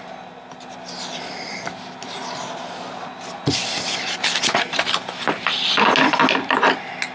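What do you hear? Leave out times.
Washi tape and paper planner pages being handled on a table: crackly rustling and sharp snaps as the tape is pulled from its roll, torn and pressed down.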